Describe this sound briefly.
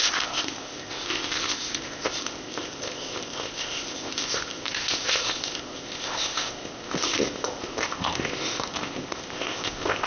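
Close-up biting and chewing of a large chicken shawarma wrap, with many small scattered crunches and crackles over a faint steady hum.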